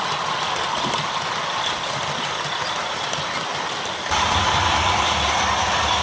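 OO gauge model train running along the track with a steady whirring and rumble. A few sharp clicks come from about two seconds in, and a deeper hum joins a little past four seconds.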